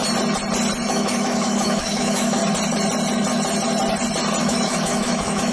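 Chenda drums beaten with sticks in a thayambaka ensemble, a loud, dense, unbroken roll, with ilathalam hand cymbals playing along.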